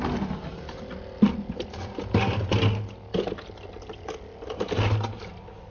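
Handling noise: a plastic bucket knocked and jostled while someone walks over concrete and sandbags, giving a run of irregular knocks, scuffs and rustles.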